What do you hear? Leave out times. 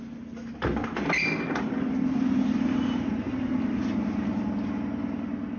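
Inside an ER2K electric multiple-unit car: a steady low hum from the train's equipment with scattered clicks and knocks.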